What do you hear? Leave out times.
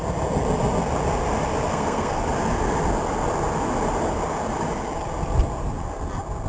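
Southern Class 377 Electrostar electric multiple unit running close past.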